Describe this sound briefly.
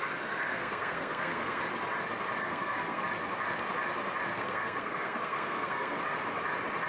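O gauge three-rail model train running along the track, a steady rolling and clicking of small wheels on the rails with the motor's hum, heard from a flat car in the train.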